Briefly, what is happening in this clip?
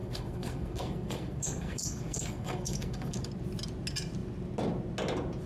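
Channel lock pliers clicking and scraping on the brass couplings of washer water supply hoses as they are unthreaded from the inlets, with scattered small clicks and rubs of the hoses being handled.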